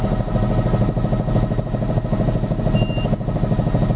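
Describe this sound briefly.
Helicopter cabin noise in flight: the steady drone of the rotor and engine, with a thin high whine above it, heard from inside the cabin.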